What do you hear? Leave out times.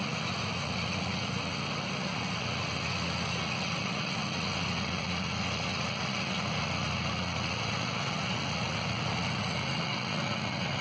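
Riding lawn mower engine running steadily at mowing speed, growing slowly louder as the mower comes nearer.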